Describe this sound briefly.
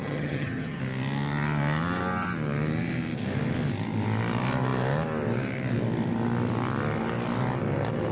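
Several dirt bike engines revving hard and easing off as they race, their pitch rising and falling over and over.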